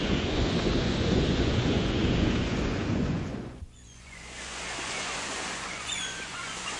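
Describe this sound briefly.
Heavy storm surf: waves crashing in a dense, steady wash of noise with wind.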